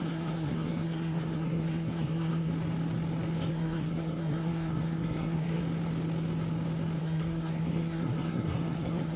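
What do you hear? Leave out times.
Steady machinery drone with a strong low hum that never changes, typical of a merchant ship's engines and machinery heard inside the hull.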